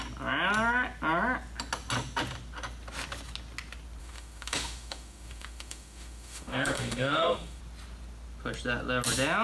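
Small metal clicks and clacks of an SKS rifle's parts being fitted by hand during reassembly, with a sharp snap near the end. In three short stretches a man's voice makes wordless sounds.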